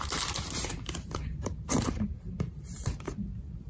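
Baseball card pack wrapper crinkling and cards being handled. The rustle is densest in the first second, then it thins to a few short taps and rustles.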